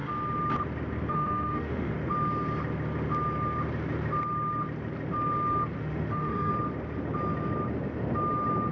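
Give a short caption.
Peterbilt semi truck's diesel engine running as the tractor-trailer drives slowly past.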